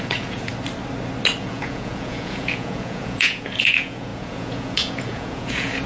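Snow crab leg shell being cracked and pulled apart by hand: a few sharp snaps, the loudest about three seconds in, with soft eating sounds between.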